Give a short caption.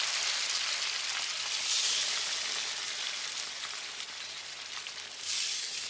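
Cooked beans frying in very hot lard in a stainless steel skillet, the sizzle dying down steadily after they go into the fat.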